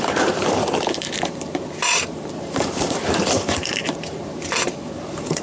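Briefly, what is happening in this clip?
Dog food being readied: a food bag crinkling and a bowl clattering.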